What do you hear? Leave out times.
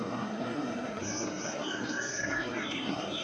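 Gwangju Metro Line 1 subway train running, a steady rush and rumble of wheels on rails.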